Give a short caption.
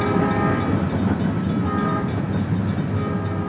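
A train horn sounding a held chord of several notes over a low rumble.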